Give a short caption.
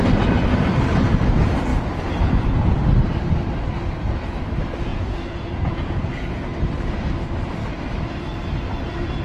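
Double-stack intermodal freight train of container-laden well cars rolling past at close range.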